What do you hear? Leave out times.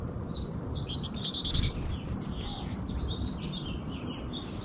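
American goldfinches twittering: many short, high chirps in loose clusters, over a steady low background rumble.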